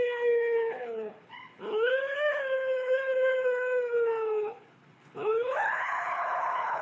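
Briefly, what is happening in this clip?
Siberian husky howling.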